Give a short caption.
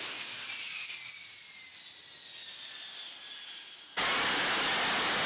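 F-35B stealth fighter's jet engine and lift fan running loud while hovering: a dense rush of exhaust noise with a steady high whine on top.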